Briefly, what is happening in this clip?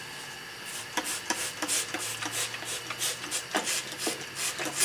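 Rag heat-sink wraps being worked off a freshly welded metal part in a bench vise.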